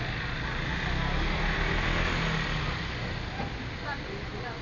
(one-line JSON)
{"title": "Heping Rd., 羅東鎮仁和里 - Walking in the traditional market", "date": "2014-07-27 10:33:00", "description": "Walking through the traditional market, Traffic Sound\nSony PCM D50+ Soundman OKM II", "latitude": "24.67", "longitude": "121.77", "altitude": "14", "timezone": "Asia/Taipei"}